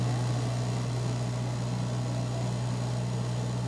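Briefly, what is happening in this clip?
Bombardier Dash 8-100 turboprop heard inside the cabin beside the propeller: a steady low propeller drone and hum under a constant airflow hiss.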